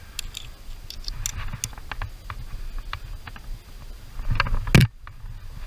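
A climber's hands, shoes and gear tapping and scraping on a sandstone face, heard as scattered small clicks. About four and a half seconds in there is one sharp, loud knock.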